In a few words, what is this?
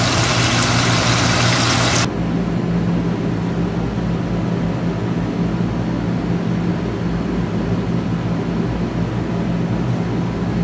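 sizzling pan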